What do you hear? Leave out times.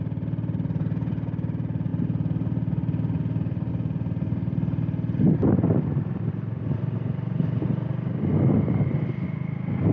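Motorbike engine running steadily while riding along a road.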